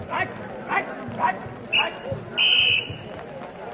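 A hadudu raider's chant repeated in a steady rhythm, about two syllables a second. A short whistle chirp follows about two seconds in, then a loud referee's whistle blast of about half a second near three seconds in.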